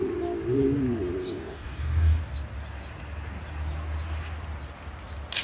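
A dove cooing, a low wavering call lasting about two seconds, with faint high bird chirps scattered throughout. A single sharp click near the end.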